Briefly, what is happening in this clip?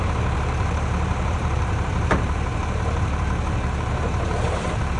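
Heavy truck and roller engines running steadily.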